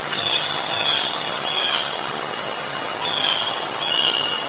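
Small birds chirping: short, high chirps with a slight downward slide, repeating irregularly about every half second to a second over a steady background hiss.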